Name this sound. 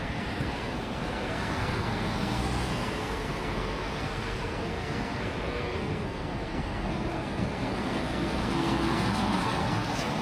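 road traffic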